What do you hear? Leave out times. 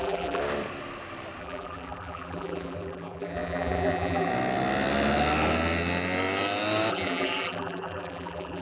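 Kids' racing kart engines revving up as the karts accelerate and dropping back as they lift off for the corners, again and again, the pitch climbing with each acceleration.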